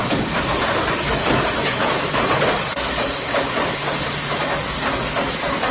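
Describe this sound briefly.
A steady hiss of noise, strongest in the high end.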